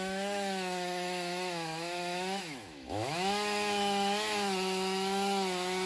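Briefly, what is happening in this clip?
Stihl 500i fuel-injected two-stroke chainsaw with a 28-inch Cannon Duralite bar running at full throttle, cutting through dry beech logs.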